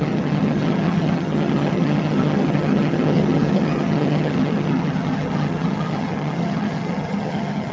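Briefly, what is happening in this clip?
Loaded freight wagons of a long train, flat wagons carrying steel coils, running past on the rails, with a thin steady high tone over the wheel noise.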